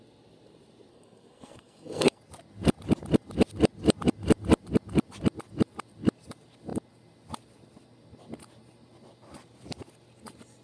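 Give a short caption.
Hands handling Play-Doh and its tub on a tabletop: soft scraping and rubbing.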